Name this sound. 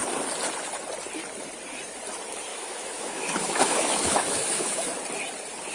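waves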